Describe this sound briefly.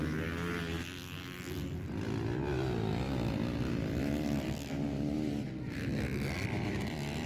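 250cc four-stroke motocross bikes riding past on a muddy track, one after another, their engines revving up and dropping back over and over as the riders accelerate and ease off.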